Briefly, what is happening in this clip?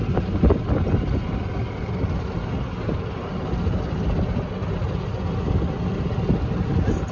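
A Yamaha golf cart riding along a gravel cart path.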